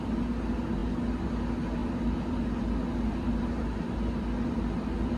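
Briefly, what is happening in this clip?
A steady low mechanical hum with no distinct events, unchanging throughout.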